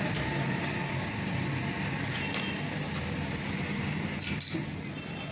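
Steady low drone of a running motor-vehicle engine, with a few light metallic clinks as clutch plates are set into a motorcycle clutch basket, the sharpest about four and a half seconds in.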